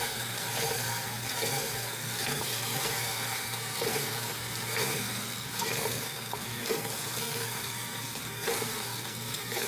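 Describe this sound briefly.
Clockwork spring motor of a 1930s wind-up toy bunny running.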